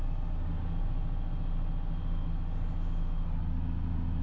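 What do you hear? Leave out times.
John Deere tractor's diesel engine running steadily under heavy load, climbing a steep slope with a lime spreader.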